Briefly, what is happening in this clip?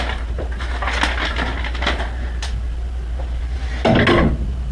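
Paper and tools being handled and rustled on a workbench.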